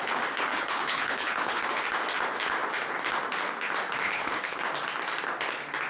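Audience applauding, thinning to scattered claps near the end.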